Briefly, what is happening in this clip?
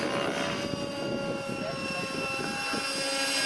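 Radio-controlled model helicopter in flight: a steady high whine from its engine and rotor head, with many overtones.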